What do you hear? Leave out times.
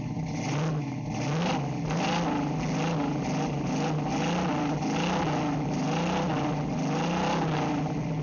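1968 Pontiac Firebird's freshly built 400 V8, with a lopey cam and Doug's headers, heard at the exhaust from beneath the car.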